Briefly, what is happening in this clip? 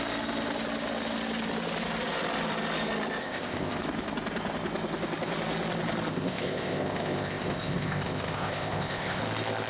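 Firefighting helicopter with a slung water bucket.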